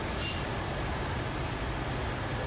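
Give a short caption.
Heavy truck's diesel engine running steadily as it rolls slowly off the cargo ramp, with several short air-brake hisses.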